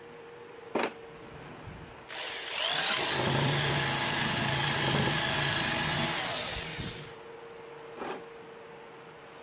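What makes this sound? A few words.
drill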